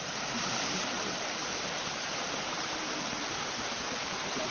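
Small waterfall cascading down mossy rock into a shallow pool, rushing steadily.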